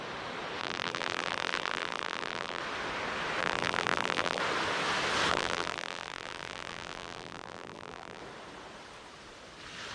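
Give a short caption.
Sea waves breaking and washing in.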